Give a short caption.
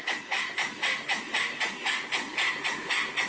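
PM Research 6Ci horizontal model steam engine running on compressed air.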